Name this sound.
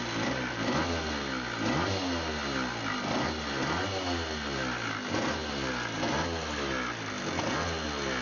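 kart engine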